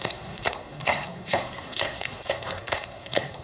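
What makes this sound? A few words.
mortar and pestle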